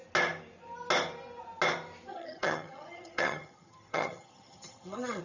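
A wooden block hammering the back of a large knife to chop through a turtle's shell: six sharp knocks, evenly spaced about three-quarters of a second apart.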